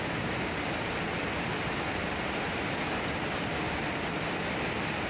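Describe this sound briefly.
Heavy thunderstorm rain pouring down, a steady dense hiss without a break.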